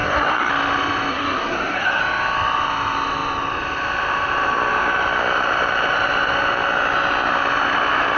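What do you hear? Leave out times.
Hausler 500 SE radio-controlled helicopter's motor and rotor whining steadily in flight.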